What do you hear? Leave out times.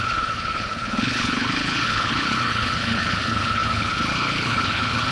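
KTM 400 EXC four-stroke single-cylinder enduro engine running under changing throttle as the bike rides a trail, heard close from a camera mounted on the bike.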